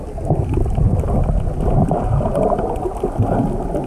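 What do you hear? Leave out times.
Muffled underwater water noise picked up by a submerged camera: a churning rumble of moving water with scattered small clicks and knocks.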